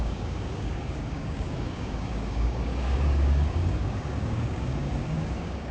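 City road traffic: a steady rumble of vehicles passing, with one engine note rising in pitch about four and a half seconds in.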